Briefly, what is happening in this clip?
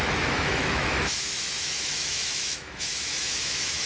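Paint spray gun hissing in short spells as the trigger is pulled and released, spraying a coat of paint.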